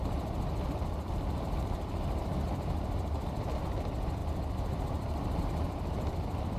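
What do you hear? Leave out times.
Helicopter in flight, its rotor and engine running steadily, heard from inside the cabin: a loud, unbroken low rumble with most of its weight in the bass.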